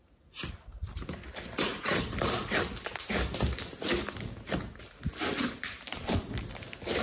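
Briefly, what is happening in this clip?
Glossy slime mixed with clay being stretched, squeezed and poked by hand, giving sticky clicking and crackling. The sound comes in bursts with a few quiet pauses.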